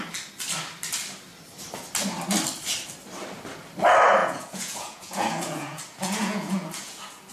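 Dogs barking and growling as they play-fight, in repeated short bouts, with one loud bark about three and a half seconds in.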